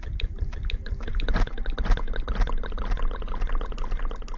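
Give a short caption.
Close-up ASMR sounds made by cupped hands over a stereo pair of microphones.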